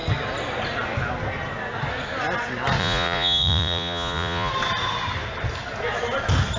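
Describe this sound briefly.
Indoor volleyball play in a large, echoing gym: the ball being struck in passes and hits, sneakers squeaking on the sport-court floor in short clusters, and players' voices.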